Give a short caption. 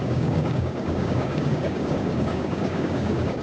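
1948 Robert Stephenson and Hawthorn 0-4-0 saddle-tank steam locomotive working hard up a steep 1-in-38 incline, heard from the train behind it along with the wheels clicking over the rail joints.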